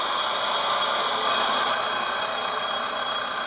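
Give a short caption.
Milling machine running a 12.5 mm end mill that is hand-fed to slot out a hole in a steel plate: a steady motor and spindle whine under the rasp of the cutter in the metal.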